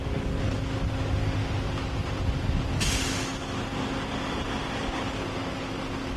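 Daewoo Puma 300LC CNC turning center running with a steady mechanical hum and low rumble. A short hiss comes about three seconds in and fades within half a second.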